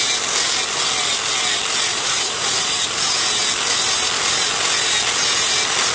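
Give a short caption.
Angle grinder running and grinding down a weld bead on aluminum, a steady motor whine under a grinding hiss.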